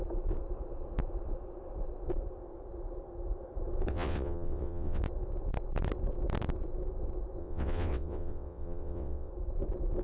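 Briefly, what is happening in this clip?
Wind buffeting a webcam microphone: a heavy low rumble broken by loud crackling pops in clusters, over a steady low hum.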